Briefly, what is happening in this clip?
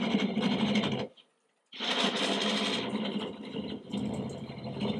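Wood lathe spinning a spalted aspen vase, with a turning tool cutting at the narrow neck near its base. It comes in about nine short stretches, each broken off by an abrupt silence.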